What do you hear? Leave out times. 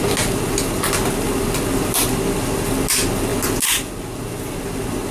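Squash and meat in coconut milk simmering in a frying pan, with a handful of sharp crackles and pops over a steady hum.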